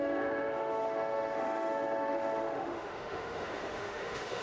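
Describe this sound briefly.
Amtrak GE Genesis P42DC locomotive 187 sounding its air horn for a grade crossing: a series of chord blasts, mostly long with one short one.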